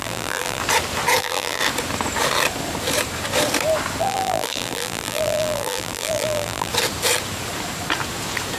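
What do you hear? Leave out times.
Knife blade slicing and scraping through a banana flower heart held in the hand: many crisp, irregular cuts.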